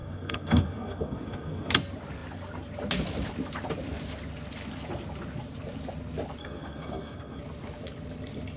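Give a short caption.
Low, steady water and boat noise from a small boat moored against mangroves.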